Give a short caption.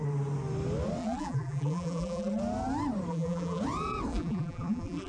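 FPV quadcopter's brushless motors and propellers, heard through the onboard camera, whining and repeatedly rising and falling sharply in pitch as the throttle is punched and eased.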